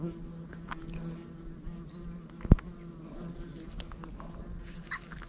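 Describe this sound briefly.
A flying insect buzzing close by.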